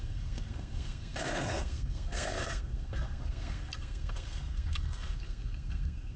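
Noodles slurped twice from chopsticks, two short noisy bursts about a second apart, followed by quiet chewing and small clicks of chopsticks against the pan.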